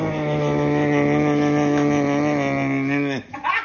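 A man's voice holding one long, steady vocal note for about three seconds, then sliding down in pitch as it cuts off.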